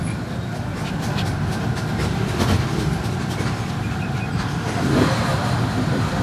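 Steady rumble of road traffic, with a few light clicks and taps as stiff battery plates are slotted into a steel drying rack.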